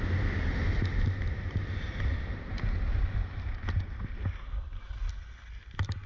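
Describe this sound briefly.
Wind buffeting the microphone and skis hissing and scraping over icy snow on a fast downhill run.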